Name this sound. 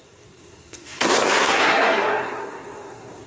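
shotgun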